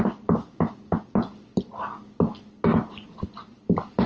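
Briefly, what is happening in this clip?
A spoon stirring and scraping mashed egg-yolk filling in a glass bowl.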